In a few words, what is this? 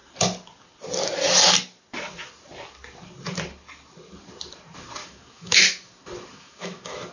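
magnetic balls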